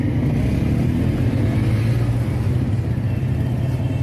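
Steady low rumble of engines from street traffic running close by.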